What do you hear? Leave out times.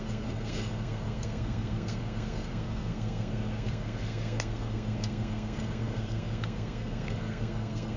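Steady low hum of a car idling, heard from inside the cabin.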